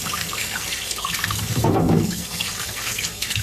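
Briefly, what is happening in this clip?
Kitchen tap running into a sink as bell peppers are washed under the stream.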